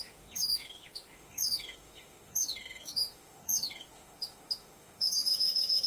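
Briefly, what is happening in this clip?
A babbler giving short, harsh chattering calls, one after another in quick clusters: the excited alarm of a babbler that has seen a cat.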